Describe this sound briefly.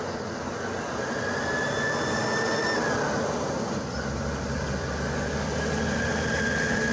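Lanka Ashok Leyland bus's diesel engine running as the bus drives close by.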